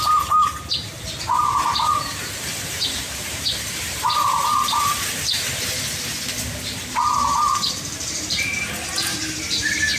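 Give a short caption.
Caged zebra doves (perkutut) cooing.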